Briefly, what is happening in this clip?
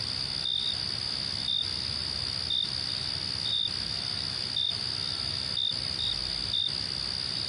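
Insects chirping.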